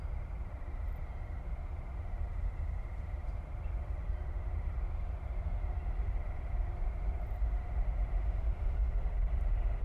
Stadtgarten, Köln - tree crickets, trains
tree crickets, lower pitched because temperature, a long freight train, among others.
(Tascam iXJ2 / iphone, Primo EM172)